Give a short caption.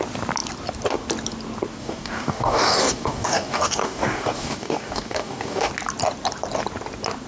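Close-miked mouth sounds of a person eating wild raspberries: chewing with many quick, irregular wet clicks and smacks.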